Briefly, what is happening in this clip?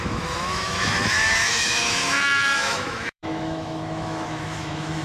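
Snowmobile engines revving up and down as the sleds ride through powder snow.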